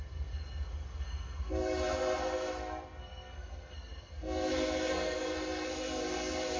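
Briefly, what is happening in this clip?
Diesel freight locomotive horn sounding at a grade crossing: one short blast.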